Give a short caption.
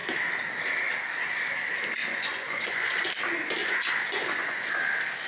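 A person eating rice and curry by hand from a steel plate: soft wet sounds of fingers mixing the rice, with scattered sharp wet clicks and smacks of eating at irregular intervals.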